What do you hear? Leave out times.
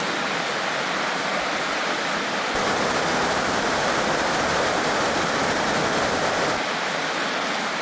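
Steady rushing of a mountain creek, with sudden jumps in level.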